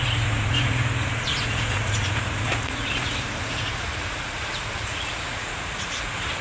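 Outdoor garden ambience with scattered brief, faint bird chirps, a low hum through the first half, and one sharp click about two and a half seconds in.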